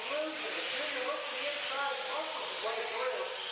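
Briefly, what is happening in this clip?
A pack of 4x4 short-course RC trucks racing on an indoor dirt track: a steady high hiss and whine of their electric motors and tyres on the dirt, with a voice talking over it.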